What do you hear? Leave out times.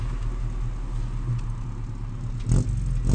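1970 Alfa Romeo Giulia 1300 TI's 1.3-litre twin-cam four-cylinder engine running while parked.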